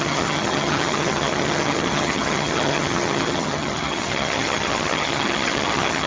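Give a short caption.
Rushing water of a rocky mountain stream and Hiji Falls, a steady hiss.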